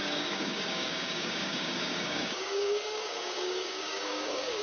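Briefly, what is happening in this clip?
Grinding machine running, its abrasive wheel grinding a heat-treated steel splined shaft under coolant.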